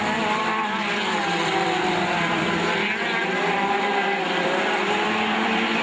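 A small pack of VW Gol touring race cars running at speed through a bend, several engine notes overlapping and rising and falling slightly as the drivers ease off and pick up throttle.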